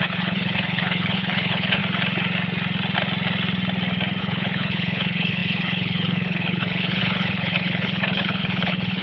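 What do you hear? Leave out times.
Motorcycle engine running steadily while the bike is ridden, with a constant low hum and an even rushing noise over it.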